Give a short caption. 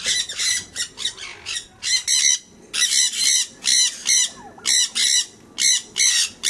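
Conures screeching.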